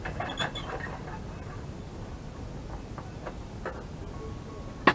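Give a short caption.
Light clicks and taps from a small wood stove's air damper and door handle being worked by a gloved hand.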